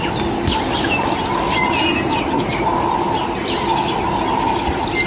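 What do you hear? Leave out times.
Insects drone steadily with scattered bird chirps over them.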